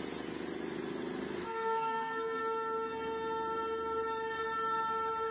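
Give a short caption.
Darjeeling Himalayan Railway narrow-gauge diesel locomotive and its coaches rolling past, the engine running with a heavy rumble.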